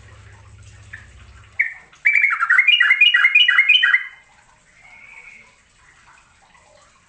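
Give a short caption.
Yellow-vented bulbul singing.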